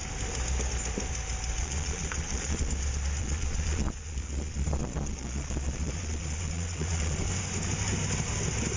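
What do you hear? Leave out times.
Rock-crawler buggy engine running at low speed and revving up and down unevenly as the buggy crawls up rock ledges.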